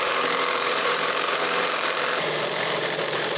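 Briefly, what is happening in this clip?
Impact driver hammering 5-inch bolts through a steel stair-support bracket.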